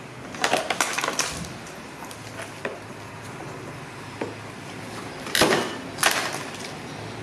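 Hard plastic knocks and clatters from a toy dump truck being climbed on and jostled by two baby monkeys: a quick run of clatters about half a second in, and two louder knocks around five and a half seconds in as the truck's tipper bed is pushed up.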